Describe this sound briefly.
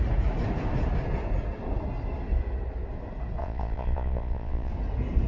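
Freight train of container-laden flat wagons rolling past: a steady rumble of wheels on rail with clacking over the rail joints.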